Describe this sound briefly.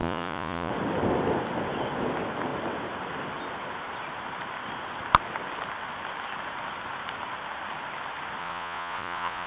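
Steady rain falling on the nest and the surrounding leaves, with a few sharp single taps of drips landing close to the microphone.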